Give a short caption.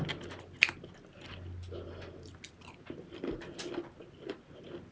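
Someone chewing and biting into crispy fried chicken wings, with scattered faint crunches.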